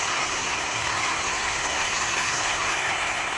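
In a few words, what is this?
motor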